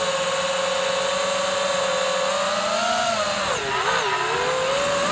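FPV quadcopter's electric motors and propellers whining steadily. The pitch drops and wavers about three and a half seconds in, then climbs back up, following the throttle.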